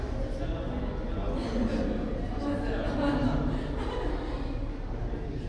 Walking inside a pedestrian tunnel then taking the elevator to the upper part of the town. The sound of steps and people talking in the reverbing tunnel- then the enclosed atmosphere inside the elevator and finally an automatic voice and the opening of the elevator door.
international city scapes - topographic field recordings and social ambiences